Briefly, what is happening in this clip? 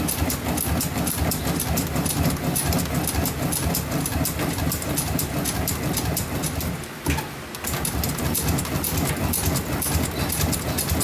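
DeMarini Vanilla Gorilla composite softball bat being rolled back and forth by hand between the rollers of a bat-rolling press to break it in: a steady low rumble with many sharp clicks.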